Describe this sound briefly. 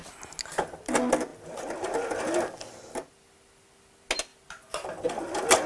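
A few sharp clicks.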